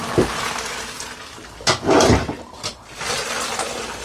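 Pot of cooked paccheri and its boiling water being poured out to strain. A rush of draining water tails off, with a knock early on and a louder clatter of the pot around two seconds in.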